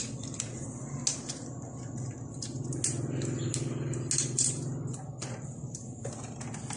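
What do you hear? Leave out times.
Wrench and metal parts clicking and clinking as the exhaust pipe is unbolted and taken off a Honda Wave 125.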